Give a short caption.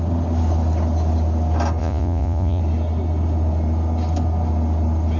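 Hydraulic excavator's diesel engine running steadily, heard from the cab, with a few short knocks as the boom and bucket work.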